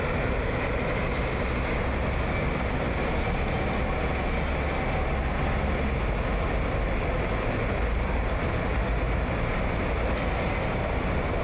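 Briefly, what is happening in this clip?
Street traffic noise.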